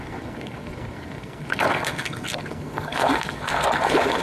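A hooked fish thrashing and splashing at the water's surface close to the bank. The splashing comes in irregular spells, starting about two seconds in and growing louder toward the end.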